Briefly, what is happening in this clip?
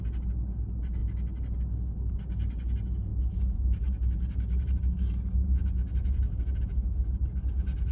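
Scratch-off lottery ticket being scratched with faint, irregular rasping strokes, over a steady low hum inside a car cabin.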